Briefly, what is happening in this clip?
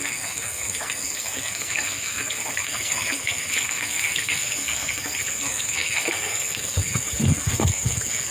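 Muddy pond water sloshing and splashing faintly as a person wades waist-deep and sweeps a scoop net through it.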